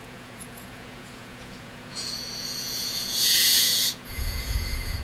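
A man's breathing close to the microphone: near silence at first, then a faint, drawn-out breath about two and a half seconds in, followed by a shorter breath with a low puff near the end.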